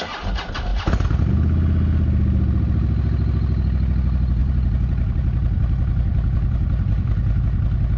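Harley-Davidson touring motorcycle's V-twin engine being started: a short clattery crank, catching about a second in, then settling into a steady, pulsing idle.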